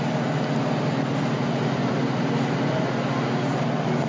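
Commercial kitchen machinery running with a steady drone and a low hum.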